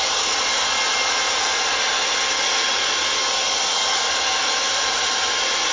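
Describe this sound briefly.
Handheld hair dryer running steadily, an even rush of air with a thin whine in it, blowing wet acrylic paint across a canvas in a fluid pour.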